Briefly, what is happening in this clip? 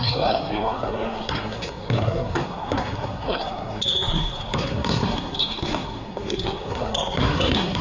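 A basketball dribbled on a hardwood gym floor with repeated bounces, along with short high sneaker squeaks and players' voices, in an indoor gym.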